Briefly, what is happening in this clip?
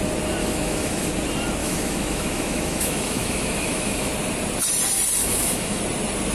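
Compressed nitrogen hissing out of a window air conditioner's condenser coil as it is flushed.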